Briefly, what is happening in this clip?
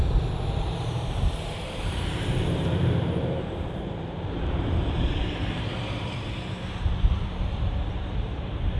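Jet aircraft passing.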